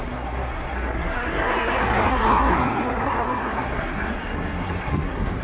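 A vehicle passing on the street: a rushing noise that swells to a peak about halfway through and then fades away.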